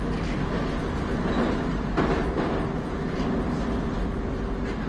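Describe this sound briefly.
Interior noise of an 81-760/761 'Oka' metro car running through a tunnel: a steady loud rumble of wheels on rails, with a few clacks over rail joints.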